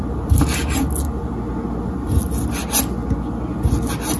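Chef's knife slicing through smoked sausage and striking a wooden cutting board: a handful of quiet cuts spaced roughly half a second to a second apart.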